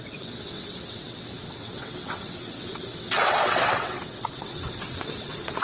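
Riverside ambience with a steady, high-pitched insect drone. About two and a half seconds in it is broken by a short, loud rush of noise lasting under a second, and a few sharp clicks follow near the end.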